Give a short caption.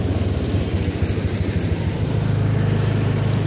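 A motorcycle rides past on a gravel track.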